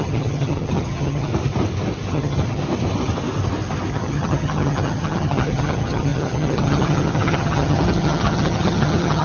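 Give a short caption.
Rock crusher running and crushing red rock: a steady machine drone under a dense crackle of grinding, cracking stone.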